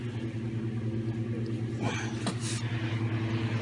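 Steady low hum of several even tones, with a brief soft sound about halfway through.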